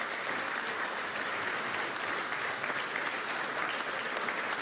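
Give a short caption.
A crowd of guests applauding, many hands clapping at a steady level throughout.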